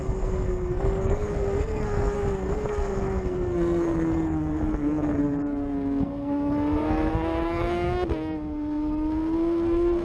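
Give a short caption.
Racing superbike's engine at high revs, heard close up from the bike itself, with wind rush. The engine note falls and rises with throttle and gear changes.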